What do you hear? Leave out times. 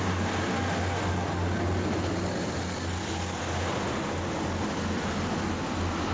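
Northern Ireland Railways diesel multiple units running, a steady diesel rumble.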